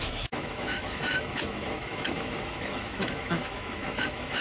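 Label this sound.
tool work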